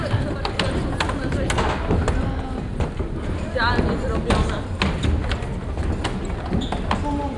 Athens, Acropolis - steps at the main gate
(binaural) first part of the recording is made on stone steps a the gate to Acropolis. tourists and guides of all nationalities move slowly towards the entrance. for the second part i move a few steps further into structure where wooden steps and floor is attached to a scaffolding. steps of tourists boom and reverberate of the close walls. (sony d50 + luhd pm-01bin)
Athina, Greece